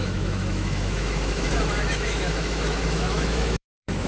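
Bus engine running with road noise, heard from inside the moving bus: a steady low drone with a few low engine tones. It cuts off abruptly just before the end.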